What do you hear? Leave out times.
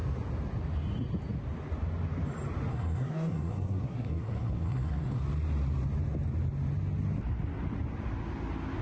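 Street traffic.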